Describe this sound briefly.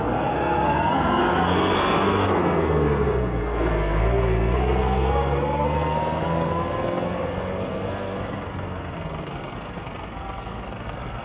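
Motor vehicle passing close by a roadside.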